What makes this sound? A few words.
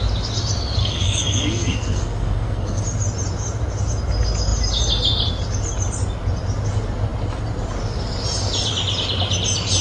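birds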